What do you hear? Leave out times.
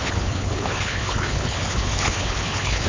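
Stream water rushing over a small stone weir, with wind buffeting the microphone as a low rumble.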